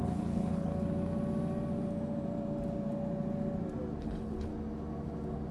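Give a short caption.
Mercedes-Benz O 530 G Citaro articulated bus pulling away and accelerating.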